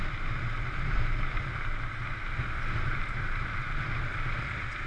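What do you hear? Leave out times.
Steady rushing noise of wind on the microphone of a handlebar-mounted camera, mixed with the rumble of mountain bike tyres rolling over a gravel road at race pace.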